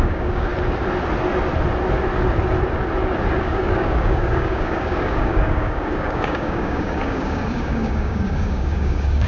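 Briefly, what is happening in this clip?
Road traffic going by over a steady low rumble.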